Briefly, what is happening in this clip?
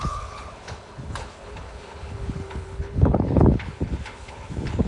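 Skid-steer loader working on a construction site.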